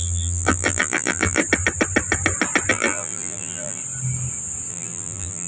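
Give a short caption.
Steady high-pitched insect chorus, crickets trilling without a break.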